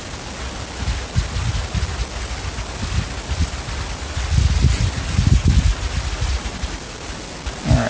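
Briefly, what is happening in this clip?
Hands working a nylon zip tie around a wire on a control stick: irregular low rustling and thumps of handling.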